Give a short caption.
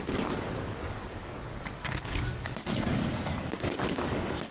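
Aerial firework shells bursting: an irregular run of sharp bangs and crackles, some in quick clusters, over a steady low rumble.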